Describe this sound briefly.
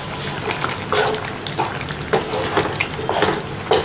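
Thick bitter gourd gravy simmering in a pan, with irregular short pops and knocks as a spoon stirs through it, over a steady low hum.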